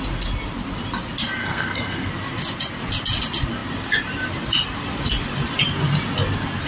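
Eating rice and fish with the fingers from a plate: faint, scattered small clicks and smacks at irregular intervals, with a short cluster of them about halfway through.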